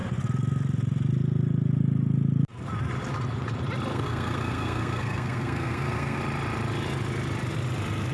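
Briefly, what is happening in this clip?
Small quad-bike (ATV) engine running steadily as it drives through shallow sea water.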